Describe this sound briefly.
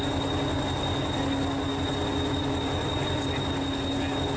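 Diesel engine of the green Hastings diesel-electric multiple unit 1001 idling steadily while it stands at the platform, a low even throb with a steady high whine over it.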